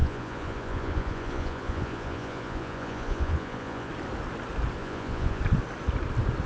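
Shallow river water rushing steadily over rocky shoals, with gusts of wind buffeting the microphone.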